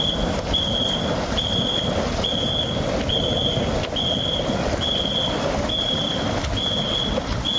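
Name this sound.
whistle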